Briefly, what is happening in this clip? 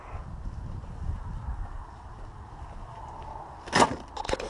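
Handling noise from a body-worn camera being carried: a low rumble and faint rustling.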